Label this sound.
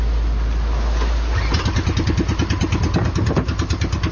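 boat engine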